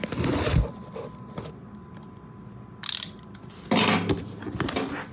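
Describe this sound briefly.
A shipping package being opened by hand.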